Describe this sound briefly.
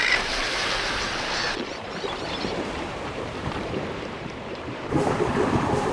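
Ocean surf washing onto a rocky, pebbly beach.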